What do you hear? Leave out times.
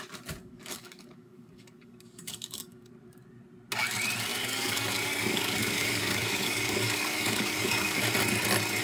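Electric hand mixer running steadily, its beaters whisking egg yolks and sugar in a stainless steel bowl.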